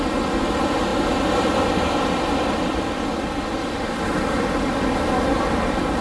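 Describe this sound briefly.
Steady hum of a large engine running at constant speed.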